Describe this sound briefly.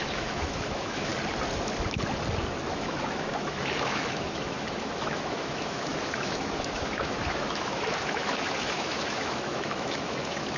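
Seawater washing and trickling around a rock pool on a rocky shore, a steady wash with scattered small ticks. A few sharp knocks stand out.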